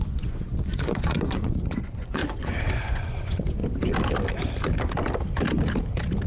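Wind buffeting the microphone, with a run of sharp knocks and rattles on a plastic kayak as a freshly caught flathead is swung aboard and lands on the deck.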